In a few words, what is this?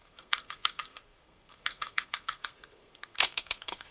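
toy hair dryer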